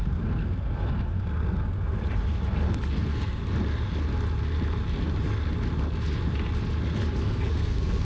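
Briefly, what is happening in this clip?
Steady low rumble of wind buffeting and road noise on a road bike's GoPro Hero 9 microphone during a slow climb.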